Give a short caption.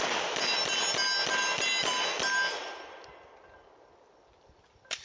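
Smith & Wesson M&P 9mm pistol fired as a rapid mag dump.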